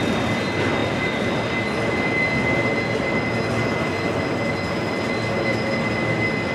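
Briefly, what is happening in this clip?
Autorack freight cars rolling past at close range: a steady rumble and clatter of wheels on rail, with a thin, steady wheel squeal.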